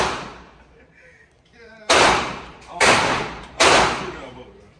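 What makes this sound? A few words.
gunshot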